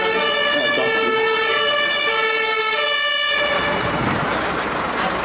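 German two-tone emergency-vehicle siren (Martinshorn) alternating between a low and a high tone, each held for well under a second. It cuts off suddenly about three and a half seconds in, leaving a steady noise of traffic and street.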